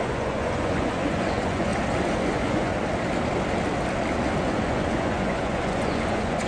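River water rushing steadily over a fast, choppy shallow stretch.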